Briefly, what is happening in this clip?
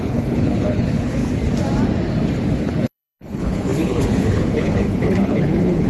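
Indistinct voices of people talking over a steady rumbling outdoor noise.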